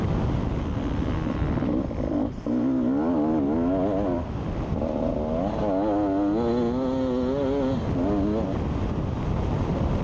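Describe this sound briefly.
Beta RR 300 two-stroke enduro engine revving hard under full throttle, its pitch climbing and falling over and over through the gear changes, with a few brief drops as the throttle is closed. Heard from a helmet camera on the rider.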